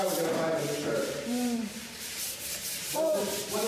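Short voice sounds, rising and falling in pitch, with the loudest near the end, over a steady rasping hiss.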